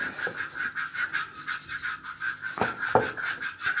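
Rapid, rhythmic scratching of a hand-held foot scrubber worked back and forth over the sole of a wet foot, several strokes a second, over a steady faint high hum.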